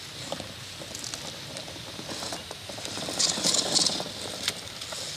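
Axial XR10 RC rock crawler's tyres and chassis clicking and scrabbling faintly over wood and dirt as it crawls, with a short burst of rustling scrapes about three and a half seconds in.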